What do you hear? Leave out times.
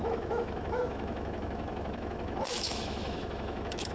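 Vehicle engine idling low, with scattered clicks and two short runs of rapid high notes.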